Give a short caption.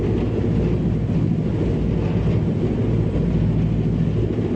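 Steady low engine drone of a vessel under way, heard on board, with wind buffeting the microphone and the rush of water from the wake.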